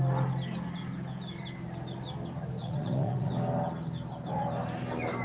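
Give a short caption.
Chickens clucking, with many short high chirps, over a low steady hum that swells and fades.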